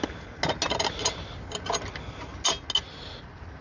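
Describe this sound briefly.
Scattered light clicks and clinks as a die-cast miniature Snap-on roll cab is handled.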